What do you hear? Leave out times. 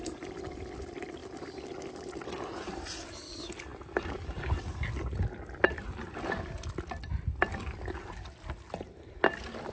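Meat sizzling in a hot clay cooking pot, with a wooden spoon knocking and scraping against the pot as the meat is stirred.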